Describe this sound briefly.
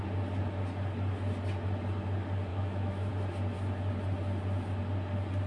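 Steady low machine hum with an even hiss.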